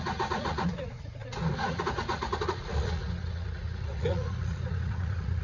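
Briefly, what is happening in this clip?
A vehicle engine being started: the starter cranks in two bouts.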